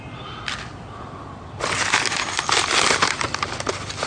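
Potato flake package crinkling and crackling as it is handled: a dense run of crackles starts about two seconds in and lasts a couple of seconds, after a quieter start with one soft tap.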